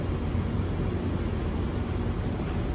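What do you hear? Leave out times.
Steady mechanical hum of Amtrak Amfleet I passenger coaches standing at a covered platform, from their air-conditioning and electrical equipment running, with a low, even drone and hiss.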